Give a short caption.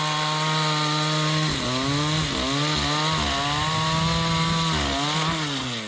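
Chainsaw engine running at high revs while cutting wood, its pitch sagging briefly several times as the bar bites under load.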